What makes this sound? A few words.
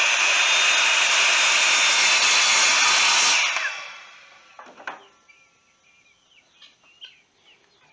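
circular saw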